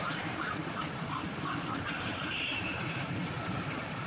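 A series of short, high squeaky animal calls, with a longer, higher call about two and a half seconds in.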